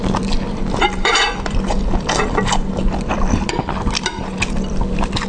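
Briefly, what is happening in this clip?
Close-up wet chewing and mouth sounds from eating a soft roll stuffed with glass noodles.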